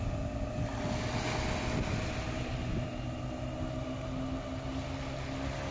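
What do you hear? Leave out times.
Yamaha 40 hp outboard motor on a speedboat running at speed, heard from a distance as a steady hum that climbs slightly in pitch.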